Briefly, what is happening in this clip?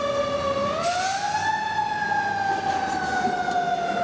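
Fire truck siren wailing.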